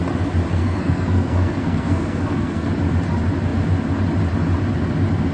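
Steady low rumble of a lit gas stove burner under a small saucepan of simmering sauce, with a spatula stirring in the pan and making a few faint scrapes.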